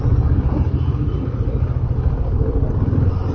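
Motorcycle under way: a KTM 390 Adventure's single-cylinder engine running, with a heavy, steady low rumble.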